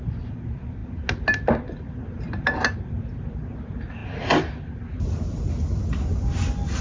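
Glass jars clinking sharply as they are handled and filled with sugar: two quick runs of three clinks with a brief ring, then a short swish about two-thirds of the way through.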